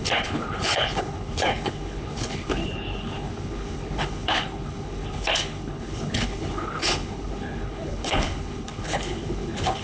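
Kitchen knife dicing a cucumber on a wooden cutting board: sharp knocks of the blade striking the board, about ten of them at irregular intervals.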